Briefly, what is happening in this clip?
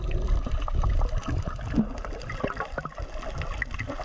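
Underwater sound picked up through a submerged camera: a steady rush and gurgle of water and bubbles.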